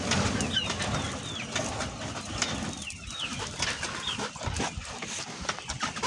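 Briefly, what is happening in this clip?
A long-wand gas flame torch burns with a steady rush as it is played over a chicken coop's floor and litter to kill fleas.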